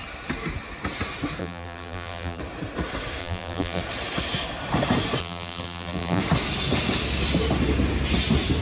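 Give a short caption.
Train passing over a level crossing, its wheels clicking over the rail joints and squealing high-pitched.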